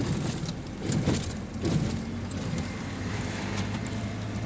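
GAZelle cargo van driving, heard from inside the cab: a steady engine drone and road noise, with a few short knocks and rattles, the sharpest near the end.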